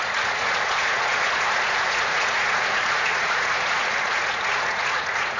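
Audience applauding loudly. The clapping starts suddenly and tapers off near the end.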